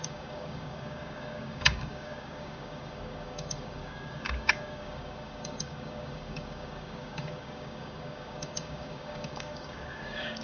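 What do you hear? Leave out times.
Computer mouse and keyboard clicks.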